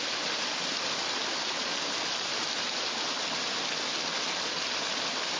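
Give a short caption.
Creek water rushing steadily through a narrow crack in the sandstone streambed, a loud even hiss.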